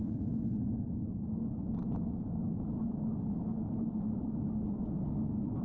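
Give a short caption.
Wind buffeting the microphone of a bicycle-mounted camera while riding, a loud steady low rumble, with a few faint ticks.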